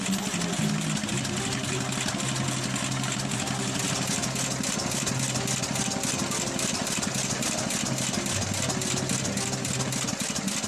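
Petter-Light generating set's single-cylinder stationary engine running steadily, driving its dynamo, with a rapid, even beat of firing strokes. A tune of held low notes plays behind it.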